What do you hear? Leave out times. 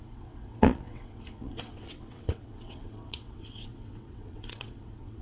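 Trading cards handled with gloved hands.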